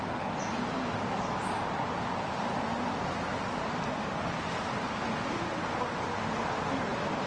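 Steady hum of city traffic noise, an even wash of sound with no distinct events.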